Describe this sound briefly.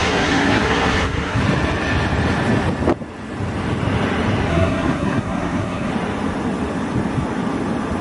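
Rear-engined CRJ regional jet passing low overhead on final approach with gear down: a loud jet rush with a faint falling whine.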